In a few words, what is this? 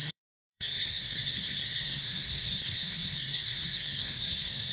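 cicadas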